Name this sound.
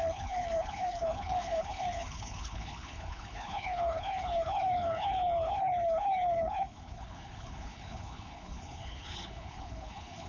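siren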